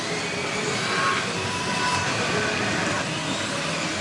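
Several slot cars racing, their small electric motors whining and rising and falling in pitch as they speed up and slow down around the track.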